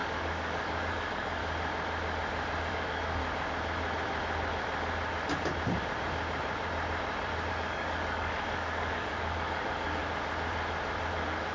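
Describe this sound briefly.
Diesel railcar engine running steadily with a low, evenly pulsing throb.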